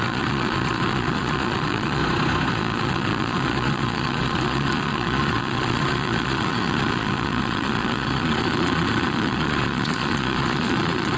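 Classic Range Rover's engine running faintly and steadily at idle speed as the vehicle creeps slowly across a steep side slope, with a single sharp click about ten seconds in.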